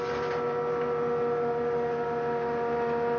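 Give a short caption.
Ship's horn sounding one long, steady, unbroken blast.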